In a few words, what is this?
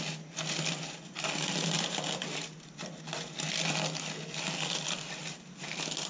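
straw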